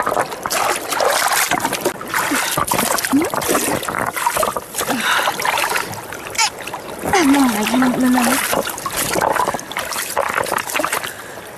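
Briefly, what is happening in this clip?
Water splashing and sloshing amid indistinct voices.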